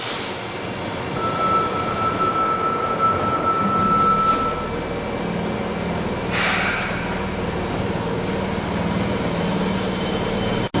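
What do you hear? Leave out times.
Fukuoka subway train running: a steady rumble of the cars.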